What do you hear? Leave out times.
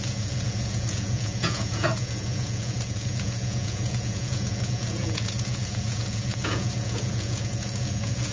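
Rice and egg sizzling in a nonstick pan under a loud, steady low mechanical hum.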